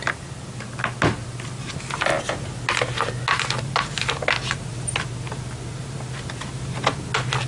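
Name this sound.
laundry basket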